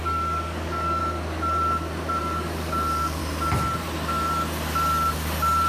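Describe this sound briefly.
Heavy vehicle's engine running steadily.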